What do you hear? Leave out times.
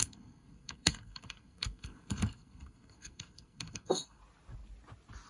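Small clicks, taps and scrapes of a screwdriver and fingers working on an opened personal cassette player's plastic case, circuit board and screws.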